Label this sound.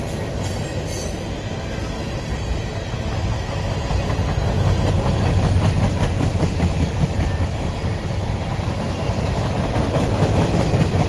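freight train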